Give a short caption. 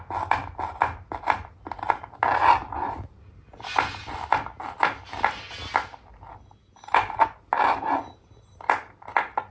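Kitchen knife chopping vegetables (capsicum, carrot, onion, garlic) on a plastic cutting board.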